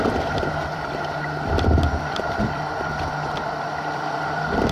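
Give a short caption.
White-water rapids rushing, with waves splashing over a camera held at water level.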